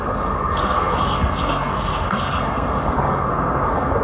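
Footsteps on a gravel and dirt lot over quiet outdoor background noise, with one sharp click a little past halfway.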